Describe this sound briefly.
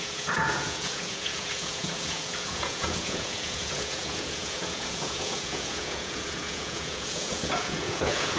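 Beaten eggs frying in a frying pan with a steady sizzle.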